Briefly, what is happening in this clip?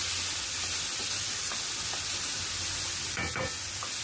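Onions and red and green peppers sizzling as they sauté in olive oil in a pan: a steady frying hiss. A few light knocks against the pan come through.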